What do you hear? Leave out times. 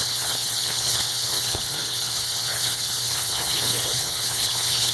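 Broccoli, onion and mushrooms sizzling on a hot teppanyaki griddle, a steady hiss, with restaurant chatter behind it.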